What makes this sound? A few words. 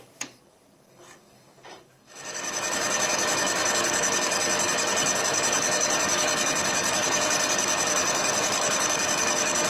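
metal lathe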